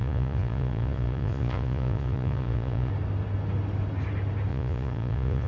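Steady low room hum and rumble with a faint click about one and a half seconds in.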